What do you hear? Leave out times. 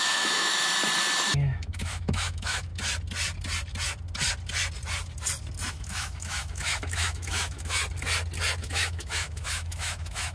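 A vacuum hose and wand sucking steadily on carpet with a thin whistle.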